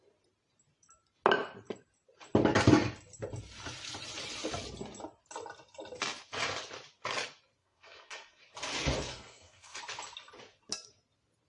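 Kitchen handling noise: irregular clatters and knocks of a glass bowl and utensils being moved about on the counter, with a few sharp clicks.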